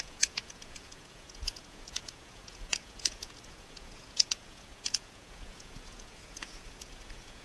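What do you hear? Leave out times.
Wood campfire crackling, with irregular sharp pops.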